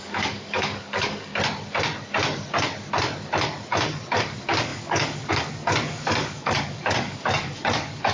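Paper cup blank flexo printing and die-cutting machine running, its punching unit knocking in an even rhythm of about three strokes a second over a low steady motor hum.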